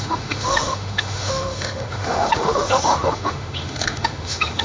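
A mixed flock of chickens and guinea fowl clucking softly with short calls while pecking at scattered grain, with a brief burst of chattering calls about halfway through and scattered small clicks.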